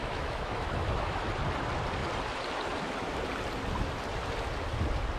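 The Piedra River rushing over a shallow, rocky bed through riffles and small rapids: a steady, even rushing of water.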